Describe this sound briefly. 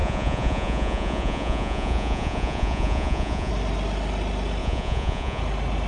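John Deere 4430 tractor's six-cylinder diesel engine idling steadily.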